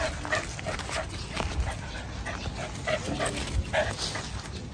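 An animal giving a run of short, squeaky whimpering calls at irregular intervals, with a few soft knocks among them.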